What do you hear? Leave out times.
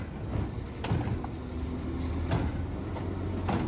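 Natural-gas Waste Management automated side-loader garbage truck running at idle while its hydraulic arm lifts a green cart and tips it over the hopper.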